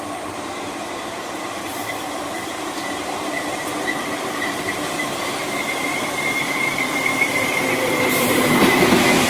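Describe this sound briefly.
Merseyrail PEP-family electric multiple unit approaching and running into the platform, growing steadily louder as it nears, with a thin high-pitched whine held over the rumble of the wheels.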